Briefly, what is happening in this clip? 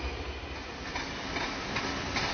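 Diesel train running, a loud low engine rumble over wheel noise.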